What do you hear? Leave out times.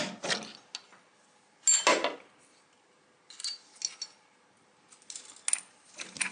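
Steel drill bits and tooling being handled during a tool change on a milling machine: irregular metallic clinks and clatters as bits are picked up and set down on the steel vise.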